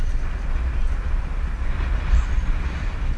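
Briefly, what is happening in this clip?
Wind buffeting a head-mounted action camera's microphone while jogging, a continuous low rumble with the uneven thud of running footfalls.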